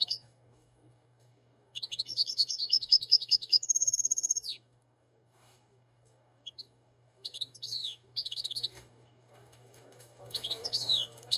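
Moroccan goldfinch (European goldfinch) singing in four bursts of rapid, high twittering and trills, with pauses of one to three seconds between them.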